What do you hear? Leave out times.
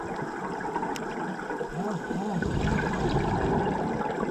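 Scuba regulator breathing and exhaled bubbles heard underwater.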